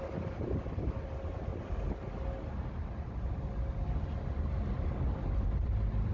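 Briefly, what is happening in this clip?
Car driving slowly through city streets, heard from an open window: road and traffic noise with wind on the microphone.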